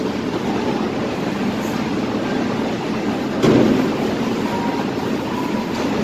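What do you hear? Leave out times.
Steady rushing hum of commercial kitchen ventilation under a stainless exhaust hood.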